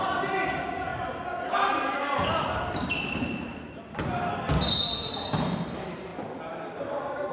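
Basketball game sounds in a gymnasium: a ball dribbled on the hardwood floor with sharp knocks, voices calling out over the play, and a few short high sneaker squeaks, all echoing in the large hall.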